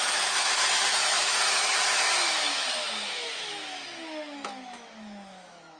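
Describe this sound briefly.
A Numatic Charles CVC370-2 wet-and-dry vacuum cleaner with a 1000-watt motor runs steadily with a loud rush of suction.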